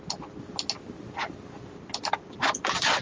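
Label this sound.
keyboard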